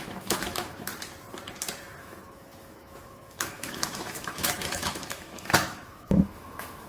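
A thin clear plastic bag crinkling and crackling as it is handled and shaken, in two spells of quick crisp crackles. About six seconds in comes a single dull thud, then quiet.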